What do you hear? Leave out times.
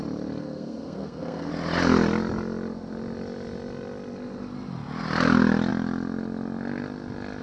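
Two-stroke GasGas EC enduro bike engine running with a rough idle, blipped up to a rev several times.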